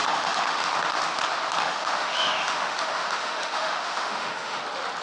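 Audience applauding, a dense patter of many hands clapping that dies down gradually.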